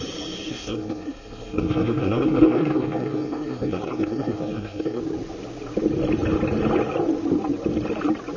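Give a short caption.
Scuba regulator breathing heard underwater: a short hissing inhale with a high whistle through the regulator.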